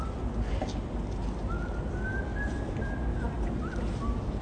Nördliche Innenstadt, Potsdam, Germany - Re-laying the stones in the Old Market
Soundscape in the late afternoon as stones are cut and knocked into place within the rather intricate patterns designed for paving the square. This whole central area of Potsdam is being restored back to it's former 18th century glory after the impact of the DDR. Some gains but certainly losses too as some impressively brutalist communist architecture is demolished.